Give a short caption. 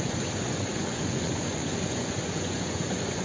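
Steady rush of a mountain stream running over rocks, an even noise with nothing else standing out.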